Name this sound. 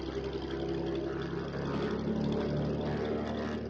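airplane engine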